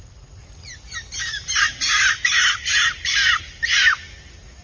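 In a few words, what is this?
animal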